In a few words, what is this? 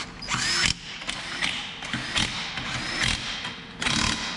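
power tool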